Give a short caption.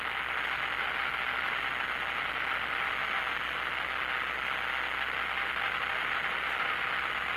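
Steady in-flight cabin noise of a single-engine light aircraft: the piston engine and propeller run at a constant setting as an even drone, with no change in power.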